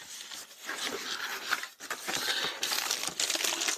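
Cardboard box flaps and plastic wrapping rustling and crinkling as a leaf blower is unpacked, irregular and starting up about a second in.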